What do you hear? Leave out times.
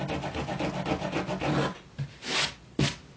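Thick pieces of leather handled and rubbed against each other and a wooden workbench.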